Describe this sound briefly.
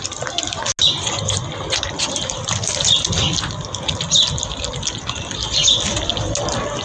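A litter of kittens eating wet meat and broth from plastic plates: faint wet chewing, lapping and smacking, with many small irregular clicks.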